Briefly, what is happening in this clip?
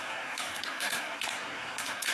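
Small clicks, taps and scrapes of old guide rings being cut and picked off a fishing rod blank by hand.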